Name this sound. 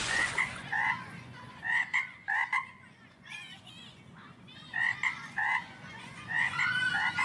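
frog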